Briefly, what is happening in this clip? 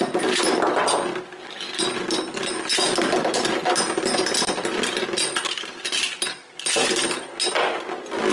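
Metal Fight Beyblade spinning tops with metal wheels, grinding and clashing in a plastic stadium. Rapid clusters of sharp clacks and rattles as they strike each other and the stadium wall, with brief lulls between the clashes.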